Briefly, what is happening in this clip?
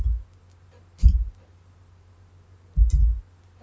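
Computer keyboard keystrokes, a few keys at a time with pauses.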